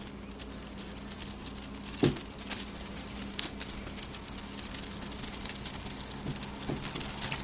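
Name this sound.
cat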